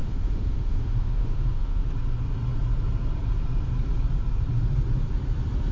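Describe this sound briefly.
A car being driven, its road and engine noise a steady low rumble.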